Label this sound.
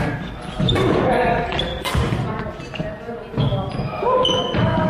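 badminton rally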